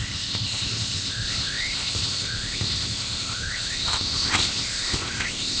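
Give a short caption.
Woodland insects chirring with a steady high buzz.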